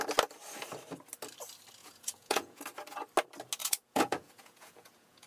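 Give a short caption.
Tools and boards being handled and set down on a worktable: a run of irregular knocks, clicks and clatters.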